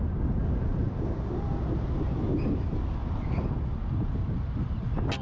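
A vehicle driving on the road: a steady, loud rumble of road noise, with a sharp click near the end.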